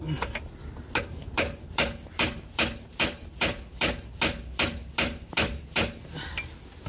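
Hammer striking metal: a run of about a dozen evenly spaced blows, roughly two and a half a second, each with a short metallic ring. The blows are driving a stuck car drive shaft out of the gearbox.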